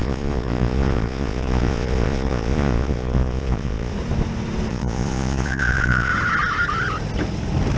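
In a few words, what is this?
kart engine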